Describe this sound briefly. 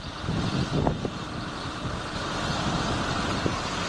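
Ford F750 truck's engine running steadily to drive the Terex Commander digger derrick's hydraulics while the boom is lowered.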